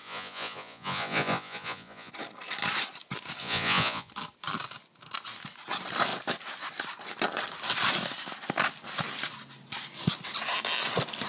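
Irregular rustling, crinkling and light knocks from things being handled close to the microphone.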